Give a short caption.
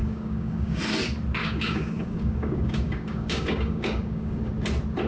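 Irregular knocks and clicks, like parts and tools being handled, over a steady low hum.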